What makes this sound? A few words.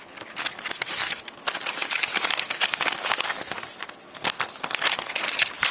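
paper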